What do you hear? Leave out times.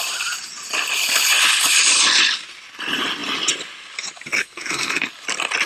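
Snowboard sliding and scraping over hard-packed snow at speed, a loud even hiss.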